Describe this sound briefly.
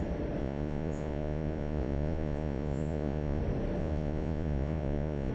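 Suburban electric train heard from inside the carriage while running: a steady rumble of wheels on rail with a faint motor hum.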